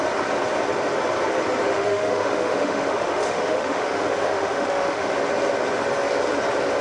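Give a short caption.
Horizontal milling machine running steadily, taking a power-fed boring pass with a heavy boring bar, with a steady machine whine of several held tones.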